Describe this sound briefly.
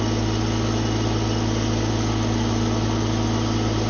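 Kubota WG750 three-cylinder gas engine of a Prochem carpet-cleaning unit running at a steady speed, with an even, unchanging hum.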